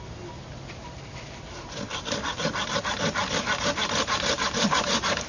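Orange-handled hand pruning saw cutting through a wooden branch, in steady back-and-forth strokes at about three a second; the strokes grow louder about one and a half seconds in.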